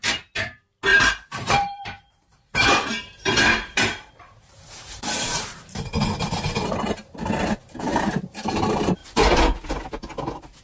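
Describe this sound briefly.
Gloved hands handling, measuring and marking a square steel tube on a workbench.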